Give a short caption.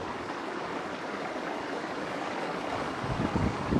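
A stream of flowing water rushing steadily and growing a little louder, with a few soft thuds of footsteps on the trail.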